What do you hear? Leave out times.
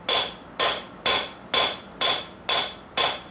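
Blacksmith's hand hammer striking red-hot steel on an anvil, each blow ringing.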